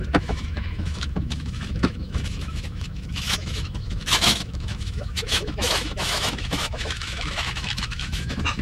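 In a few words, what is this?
sailcloth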